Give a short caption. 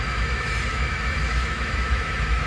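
Handheld hair dryer running steadily on its cool setting: a constant rush of air with a steady motor whine, drying freshly sprayed hair glue along a wig's hairline.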